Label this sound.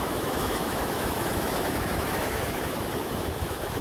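ocean waves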